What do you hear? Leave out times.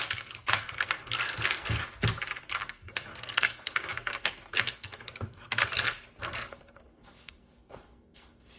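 River pebbles clattering and clacking against one another and the mold as they are dropped and shuffled into place by hand.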